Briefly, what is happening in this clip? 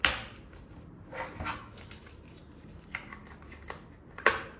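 Hard plastic clicks, snaps and short rattles as batteries are pressed into a toy robot's plastic battery compartment and its battery cover is fitted and snapped shut.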